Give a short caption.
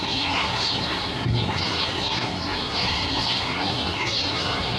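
Small birds chirping and twittering continuously over a low background rumble.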